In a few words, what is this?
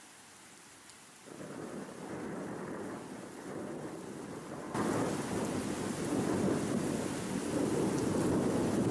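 thunderstorm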